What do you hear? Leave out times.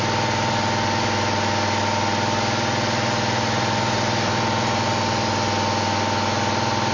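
1995 Haas VF-3 CNC vertical mill running a cut, its spindle turning a cutter in a metal part under a spray of flood coolant: a loud, steady machine hum with several held tones over a hiss.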